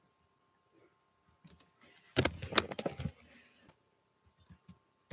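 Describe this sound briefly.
Typing on a computer keyboard: scattered single keystrokes.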